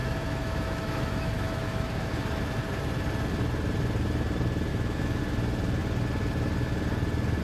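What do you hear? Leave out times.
Helicopter in cruising flight heard from inside the cabin: a steady, loud, low drone of rotor and engine, with a few faint steady whines above it.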